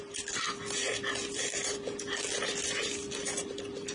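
Close-up chewing of boiled white corn kernels bitten from the cob: irregular crisp clicks and wet crunches from the mouth. A steady low hum runs underneath.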